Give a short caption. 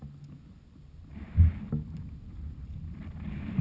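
Wind buffeting the microphone of a camera carried on a flying stunt kite.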